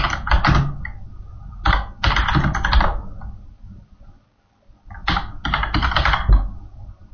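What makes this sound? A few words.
keyboard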